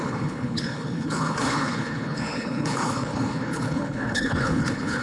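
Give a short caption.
Badminton rally.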